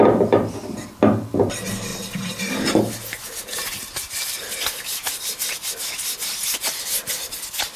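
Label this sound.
hand rubbing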